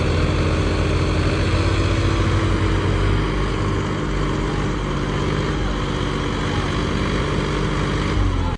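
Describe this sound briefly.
Tractor diesel engine running under load.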